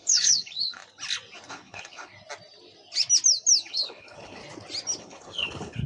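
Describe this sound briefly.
House crows pecking rice grains off a concrete floor, beaks tapping.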